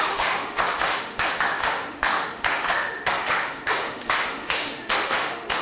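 A group of women clapping their hands in unison to a steady, even beat, a little under three claps a second.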